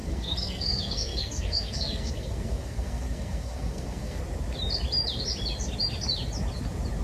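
A songbird singing two short phrases of rapid, jumbled high notes, about four seconds apart, over a faint steady low rumble of background noise.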